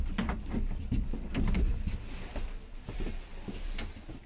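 Irregular knocks and thumps, the loudest about one and a half seconds in.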